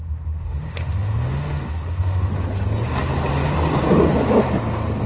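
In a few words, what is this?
jeep engine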